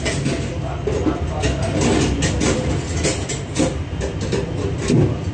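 Kitchen handling noises: a run of light knocks and clicks as things are handled in and around a countertop appliance, over a steady low background hum. One loud thump comes about five seconds in.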